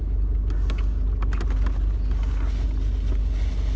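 A man chewing a mouthful of sandwich, with a few small wet mouth clicks about a second in, over the steady low hum of a car cabin.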